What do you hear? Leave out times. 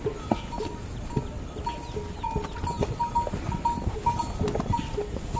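Herd of cattle in a pen.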